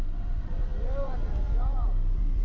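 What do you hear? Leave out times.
Car audio subwoofer system, four Skar ZVX 15-inch subwoofers in a sixth-order enclosure, playing heavy bass at a steady high level. Voices can be heard faintly over the bass.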